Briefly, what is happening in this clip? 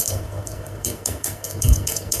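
Plastic beads of a toy Hello Kitty bead bracelet clicking and rattling against each other as it is handled, many light irregular clicks with soft handling bumps.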